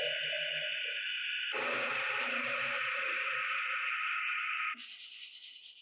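A drill press runs with a small cutter routing into a wooden block, a steady motor whine with a regular pulse and the hiss of the bit cutting wood, with a brief break about one and a half seconds in. About four and a half seconds in it gives way to hand-sanding wood with sandpaper in quick rubbing strokes, which stop shortly before the end.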